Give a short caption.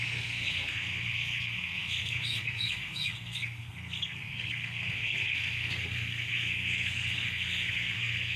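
A large flock of young broiler chickens peeping and cheeping without a break, many birds at once, over a low steady hum.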